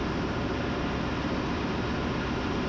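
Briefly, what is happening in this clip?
Ship's engine-room machinery running: a loud, steady drone and hum that does not change.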